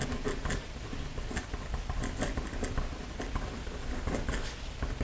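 Pen writing on a lined paper pad: short, irregular scratchy strokes of the pen tip on the paper.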